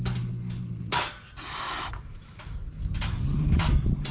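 Frightened cat trapped in a wire live trap growling low and steadily, then letting out a sharp spitting hiss about a second in. It growls again near the end with a few short spits: a defensive warning.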